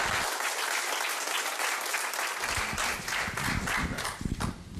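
Congregation applauding, the clapping thinning out and dying away near the end.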